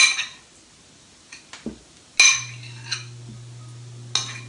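Metal utensil clinking and scraping against a glass mixing bowl as melted cheese is scraped out. A few quick clinks come at the start, then a single sharp clink about two and a half seconds in and another near the end. A low steady hum starts just after the middle clink.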